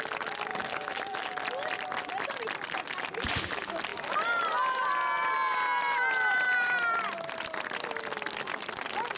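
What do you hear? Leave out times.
Outdoor audience applauding steadily.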